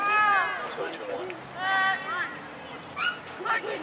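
A high-pitched voice gives two drawn-out calls, each about half a second long and rising then falling in pitch: one near the start and one about two seconds in.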